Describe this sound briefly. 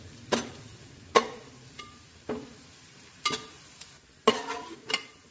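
Perforated steel skimmer knocking and scraping against a metal pot while stirring sliced onions browning in hot oil: about ten irregular clanks with a short metallic ring, over a faint sizzle of the oil.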